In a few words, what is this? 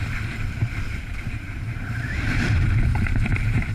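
skis on snow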